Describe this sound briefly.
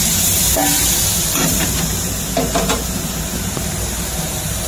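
Spice paste frying in oil in an aluminium kadai, a steady sizzle, with a metal spatula stirring and scraping the pan.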